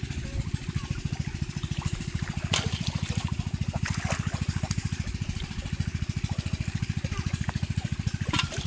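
A small engine running steadily with rapid, even thuds, with a few splashes of shallow water as a fish is grabbed and lifted out dripping.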